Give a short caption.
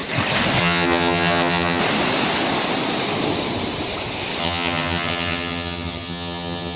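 Small sea waves washing up a beach.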